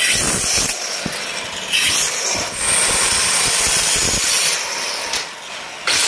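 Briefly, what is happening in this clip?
Stanley STSP125 1320-watt wood and marble cutter running and cutting through wood and plywood in several separate cuts.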